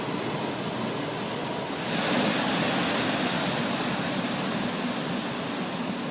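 Ocean surf rushing steadily, with a louder hiss of breaking water swelling up about two seconds in and slowly easing off.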